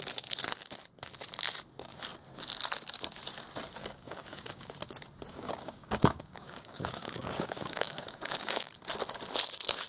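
Plastic shrink-wrap being torn and peeled off a Blu-ray case: an irregular run of crinkling and crackling with sharper tearing sounds.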